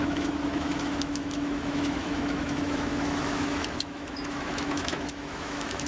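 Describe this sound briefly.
Belt-driven roasting machine running with a steady hum, while roasted peas and chickpeas rattle and tumble against the wire mesh of its turning drum in a constant stream of small clicks.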